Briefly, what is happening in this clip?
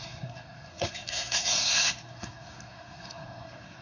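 Waxed paperboard carton being peeled and torn off a cast paraffin wax lantern.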